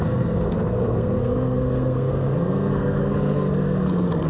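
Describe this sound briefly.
Dirt-track race car's engine running hard, heard from inside the stripped-out cabin, its pitch stepping up and down several times as the throttle is lifted and reapplied through the turns.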